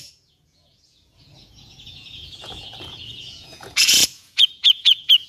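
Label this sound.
bulbul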